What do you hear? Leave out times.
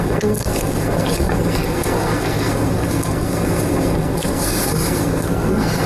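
A person chewing and biting food close to the microphone.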